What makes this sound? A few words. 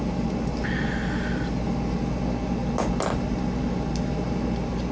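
fidget coin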